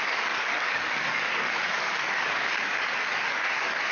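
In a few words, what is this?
audience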